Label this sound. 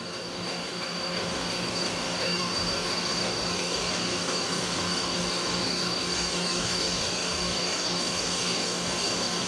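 impact crusher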